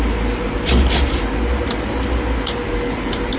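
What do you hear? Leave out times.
Lock pick and tension wrench working in the keyway of an ABS Avocet euro cylinder lock: scattered small metallic clicks and ticks.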